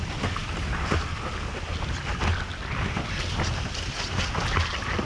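Strong wind buffeting the microphone of a boom-mounted action camera, over the rush of a windsurf board planing at speed across choppy sea, with frequent short slaps and splashes of chop and spray against the hull.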